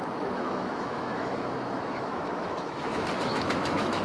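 Australasian swamphen bathing in shallow water: a steady wash of water noise, then about three seconds in a quick run of sharp splashes, several a second, as it beats its wings in the water.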